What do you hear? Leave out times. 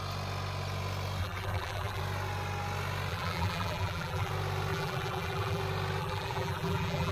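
Massey Ferguson 260's turbo diesel engine running steadily under load as the tractor pulls a 16-disc harrow through the soil. It grows gradually louder as the tractor comes closer.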